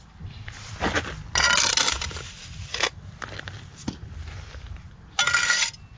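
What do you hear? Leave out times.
Steel trowel scraping and clinking against mortar and the stone joints beneath coping stones as the joints are pointed, in several short strokes with pauses between.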